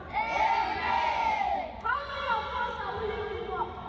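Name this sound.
children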